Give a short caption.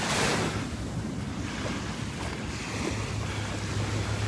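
Small waves washing on the shore and wind, with wind noise on the microphone; the rush swells and eases a few times.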